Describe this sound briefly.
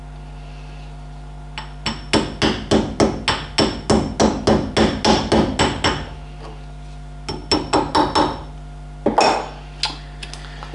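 Small hammer tapping a steel split pin through the hub nut and spindle, the pin gripped in pliers.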